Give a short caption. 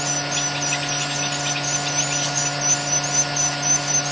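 Steady electrical hum over a faint hiss.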